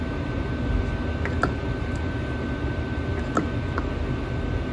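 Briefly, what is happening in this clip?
Engine oil being poured slowly from a plastic jug into a funnel.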